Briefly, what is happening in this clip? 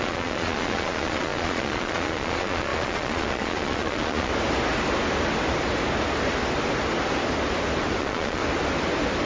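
Heavy downpour: rain pouring down in a steady, loud hiss.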